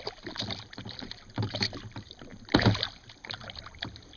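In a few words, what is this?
water splashing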